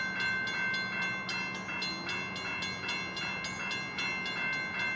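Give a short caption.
Diesel locomotive engine running steadily.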